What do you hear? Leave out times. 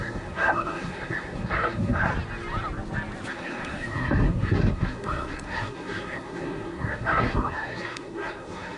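A flock of snow geese calling, many short overlapping honks going on throughout. Gusts of wind buffet the microphone several times.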